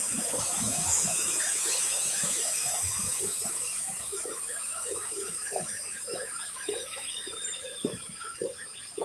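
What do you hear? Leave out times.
Fountain water splashing steadily, growing gradually fainter.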